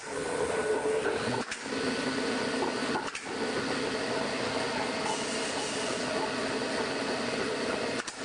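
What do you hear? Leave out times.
A machine running with a steady hum and whir, broken by brief dips several times.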